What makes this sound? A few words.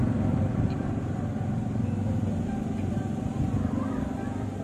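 passing vehicle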